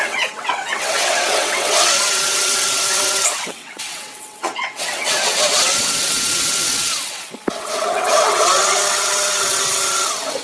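Handheld electric drill with a twist bit boring dowel holes into a pine frame corner. It runs three times, each run a whine that rises as the motor spins up and drops away as it stops.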